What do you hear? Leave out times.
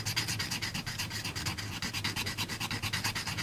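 A small styrene plastic kit part rubbed quickly back and forth on a hand-held sanding block.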